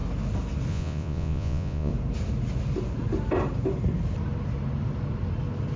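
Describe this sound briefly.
Steady low rumble of room ambience.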